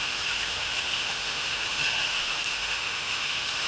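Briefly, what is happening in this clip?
Shallow spring creek flowing over rocks: a steady rush and trickle of moving water, with a few faint ticks.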